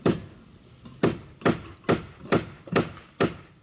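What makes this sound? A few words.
hammer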